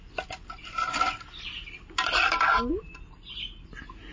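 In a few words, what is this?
spoon and pot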